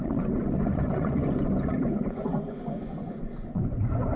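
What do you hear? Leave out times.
Scuba diver breathing through a regulator, heard underwater.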